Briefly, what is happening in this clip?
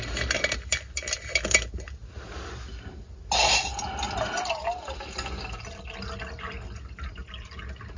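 Small gas canister camping stove burning with a steady hiss under a metal mug, with scattered clinks and light knocks of metal cookware and gear being handled.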